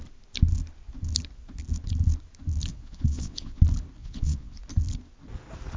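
Silicone spatula pressing and scraping sticky caramelised chopped almonds across parchment paper, crunching and crackling in repeated strokes about twice a second. Near the end the strokes stop and the paper rustles as it is lifted.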